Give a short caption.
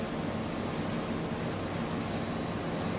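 Macro high-speed PVC cling film cast line running: a steady industrial hiss and hum with a few constant tones.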